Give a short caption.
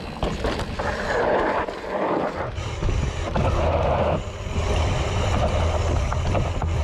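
Mountain bike being ridden on a trail: wind rumbling over the microphone, tyre noise and frequent knocks and rattles from the bike.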